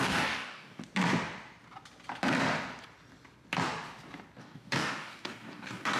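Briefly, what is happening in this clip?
Stock plastic rear diffuser's interlocking clips popping loose from a Dodge Charger SRT's rear bumper as it is pulled off by hand.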